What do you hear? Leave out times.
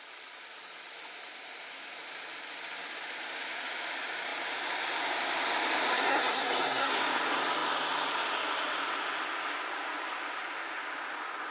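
Two passing vehicles: the rushing noise of a car's tyres and engine swells and fades slowly.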